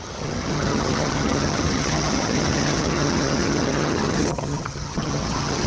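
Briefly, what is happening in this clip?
Fast, shallow river rapids rushing close to the microphone.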